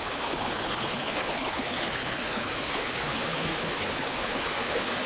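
Steady rushing of a mountain stream and small waterfall pouring over rocks.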